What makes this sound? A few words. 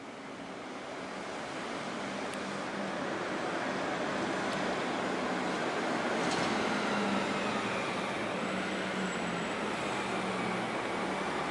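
traffic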